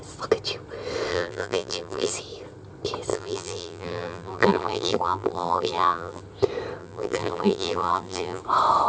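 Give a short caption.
A person whispering softly and intermittently, with light clicks and rustling from a hand stroking newborn puppies on fleece bedding.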